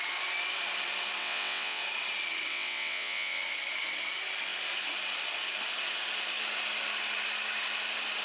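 Electric food processor motor running steadily with a high whine while broccoli stems are pushed down the feed tube onto the shredding disc. The motor starts to wind down near the end.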